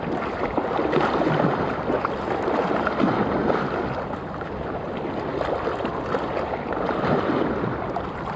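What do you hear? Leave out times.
Sea waves lapping and washing close by, mixed with wind noise on the microphone, in an uneven steady rush that swells and eases.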